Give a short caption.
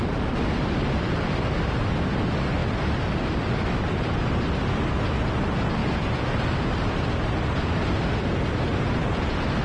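Steady, loud rush of wind and engine noise from a microlight aircraft in flight, with no distinct engine tone standing out and no change in level.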